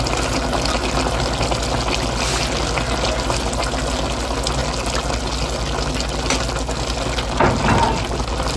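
Pork igado stew simmering in an uncovered pan, a steady bubbling hiss, with one sharp knock about seven and a half seconds in.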